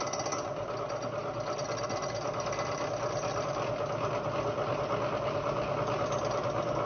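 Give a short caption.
Milling machine taking a light carbide cut with a Criterion adjustable fly cutter across the top of a hardened cast-iron exhaust manifold.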